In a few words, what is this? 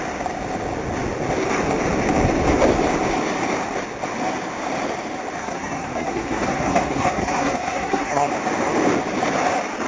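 skiing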